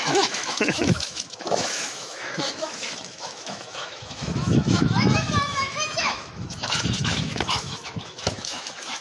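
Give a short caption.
Pit bull in a basket muzzle playing with a soccer ball on a hard court. The ball hits the ground with a few sharp thuds, and the dog barks among voices.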